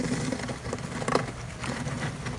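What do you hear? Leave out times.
An African soft-furred rat shifting about in a nest of shredded newspaper.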